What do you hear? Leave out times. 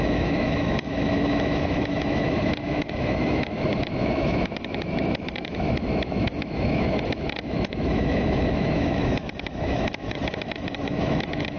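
Triumph Tiger 800 XCa's three-cylinder engine running while riding, its pitch drifting slowly, under heavy wind and tyre noise.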